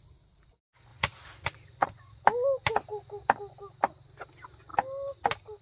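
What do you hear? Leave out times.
Kitchen knives chopping cassava root on a wooden board and a tree stump.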